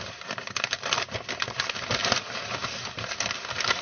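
Paper gift wrap crinkling and rustling as it is pulled open by hand: a run of irregular crackles, the sharpest right at the start.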